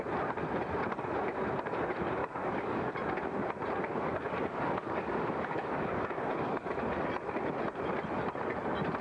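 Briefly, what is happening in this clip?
A long train of coal wagons rolling past close by, their wheels clattering steadily over the rail joints.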